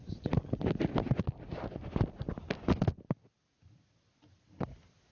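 Screwdriver forced into a tight laptop case screw and turned, making a loud burst of rapid clicking and scraping close to the microphone for about three seconds, then one more click near the end.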